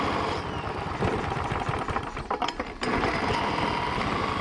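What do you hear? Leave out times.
An electric drill spinning a push lawnmower's small single-cylinder engine by its flywheel nut, its motor whine rising and falling, with brief stops.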